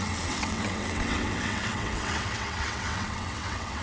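A steady engine-like hum, with the rustle of a large paper sticker being peeled off a steel griddle top.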